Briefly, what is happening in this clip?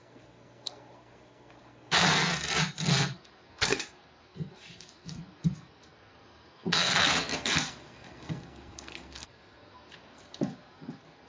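Packing tape being pulled off a hand-held tape gun to tape up a cardboard box.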